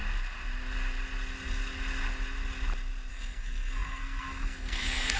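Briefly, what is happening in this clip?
Drift car's engine revving up and down while its tyres squeal.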